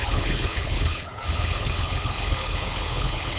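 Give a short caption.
Cordless drill spinning a rubber eraser wheel against a car's painted lower door panel, rubbing off double-sided adhesive tape residue.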